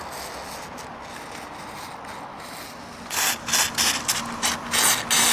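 Aerosol can of adhesive remover spraying through its red extension straw in a series of short, spitting hisses, starting about halfway through and getting louder near the end, as it is worked around the edge of a deck puck to loosen the caulking under it.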